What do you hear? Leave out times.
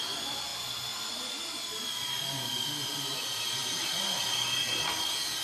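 Small electric remote-control helicopters flying, their motors and rotors giving a steady high-pitched whine.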